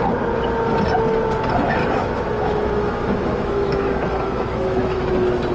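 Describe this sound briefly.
Interior running sound of a JR 211 series 5000 subseries electric multiple unit, recorded in its motor car: the traction motor and gear whine falls steadily in pitch as the train slows, with sharp wheel clicks over rail joints.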